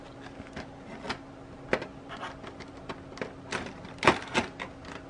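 Clear plastic figure packaging crinkling in the hands as tape is picked and peeled off it: irregular crackles and rustles, with a sharper crackle about four seconds in.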